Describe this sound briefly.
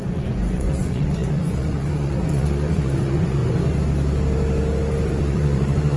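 A NefAZ-5299 city bus under way, heard from inside the cabin.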